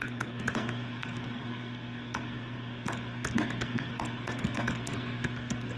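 Typing on a computer keyboard: irregular keystroke clicks, a few at first, a pause of about a second, then a quicker run of keys, over a faint steady hum.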